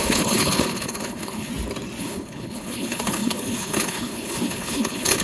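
Chilled coconut cream being whipped by hand in a bowl toward soft peaks: fast, steady whisking strokes.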